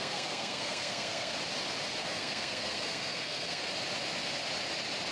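Waterfall and the white-water creek below it: a steady rush of falling, churning water.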